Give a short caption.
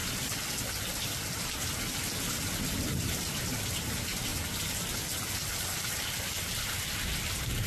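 Waterfall pouring: a steady rush of falling water with a low rumble underneath.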